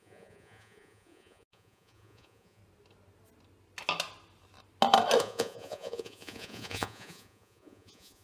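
Dry roasted whole spices rattling and scraping against the stainless steel jar of a mixer grinder as the jar is handled. There is a short rattle about four seconds in, then a louder, longer clatter a second later that dies away. The grinder motor is not running.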